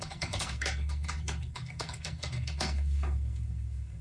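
Typing on a computer keyboard: a quick, uneven run of keystrokes. A low steady hum sits underneath for most of it.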